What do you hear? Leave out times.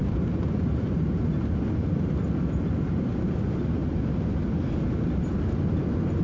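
Boeing 777-200 cabin noise on final approach, heard from a window seat over the wing: a steady low rumble of the engines and air rushing past the extended flaps.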